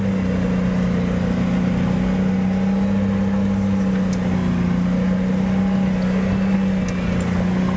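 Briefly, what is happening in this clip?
Off-road 4x4's engine heard from inside the cab while driving a muddy track. The revs rise and fall several times.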